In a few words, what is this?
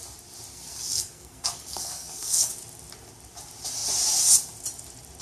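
broom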